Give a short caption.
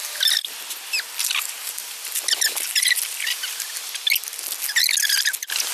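Small songbirds chirping and singing, many short high twittering calls overlapping throughout.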